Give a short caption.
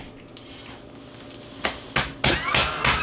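A FoodSaver vacuum sealer drawing the air out of a bag of pork chops.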